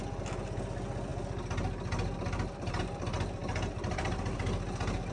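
Tractor engine running with a steady low throb, joined from about one and a half seconds in by a sharp clatter repeating two or three times a second.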